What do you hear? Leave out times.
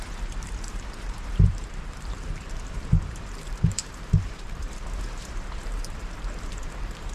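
Steady rain falling.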